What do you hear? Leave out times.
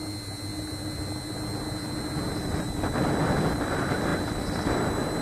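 Tricopter's electric motors spinning Graupner 9x5 tri-blade propellers, running steadily with a high whine.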